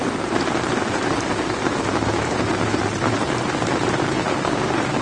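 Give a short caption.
Heavy rain pouring steadily onto flooded rice paddies and broad leaves, an even, unbroken hiss.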